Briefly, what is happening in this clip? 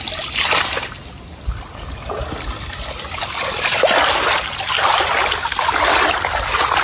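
Water splashing, sloshing and trickling in repeated bursts as a cast net is dragged through shallow pond water and lifted out, water pouring and dripping from the mesh.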